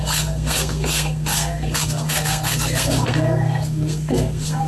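Wooden popsicle stick scraping paint across a sheet of paper in short repeated strokes, about two or three a second, coming quicker a couple of seconds in and thinning out after about three seconds.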